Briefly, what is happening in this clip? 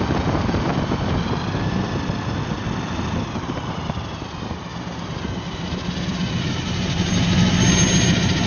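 Hot rod V8 engines running as the cars roll past at low speed, over steady road and wind noise.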